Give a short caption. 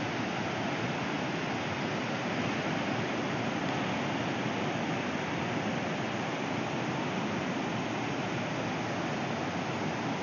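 Waterfall pouring and cascading over stepped rock ledges: a steady, even rush of falling water.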